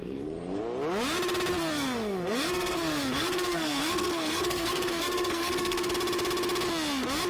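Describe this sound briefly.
Kawasaki Z900's inline-four engine idling.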